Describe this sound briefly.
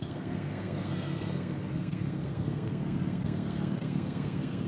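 An engine running steadily with a low hum, with rustling from the phone being handled, cut by a few brief dropouts.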